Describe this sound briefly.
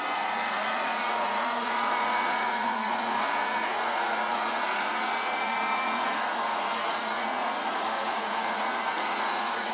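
Several two-stroke chainsaws revving at once, their engine notes rising and falling over one another in a loud, continuous sound.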